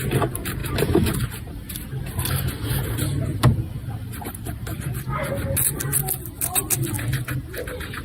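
A guinea pig biting and chewing a raw red bell pepper: faint crisp crunching clicks in irregular runs, busiest about five to six seconds in.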